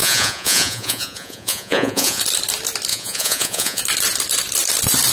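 Hammer tapping on a CRT television deflection coil and its ferrite core. There are sharp metallic clinks about twice a second at first, then a quicker run of lighter clinks and rattles, and one harder strike near the end.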